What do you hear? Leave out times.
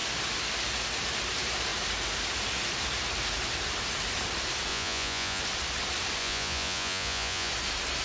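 Steady rain falling on dense leafy shrubs and trees, an even hiss with a low rumble underneath.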